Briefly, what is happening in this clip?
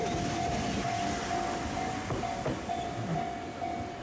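Level-crossing warning bell ringing in a steady repeated ding while an Enoshima Electric Railway (Enoden) train rolls slowly past close by, its wheels clattering on the rails.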